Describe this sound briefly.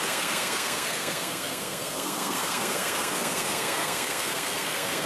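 Sea waves washing on a sandy beach.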